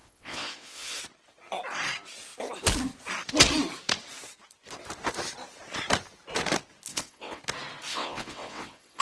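Hand-to-hand struggle on the floor: scuffling of bodies and clothing with strained, choked breathing from a man held in a chokehold, and two heavy thumps about three seconds in.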